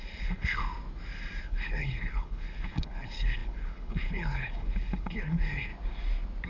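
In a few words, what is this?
breathing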